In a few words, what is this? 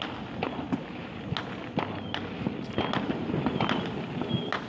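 fireworks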